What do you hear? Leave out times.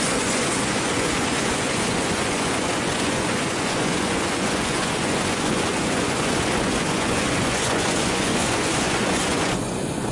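Wind rushing over the microphone of a motorcycle riding at highway speed, mixed with road and engine noise.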